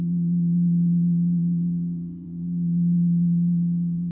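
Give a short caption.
Frosted quartz crystal singing bowls being rimmed with a mallet, giving sustained pure tones. A higher tone sounds first.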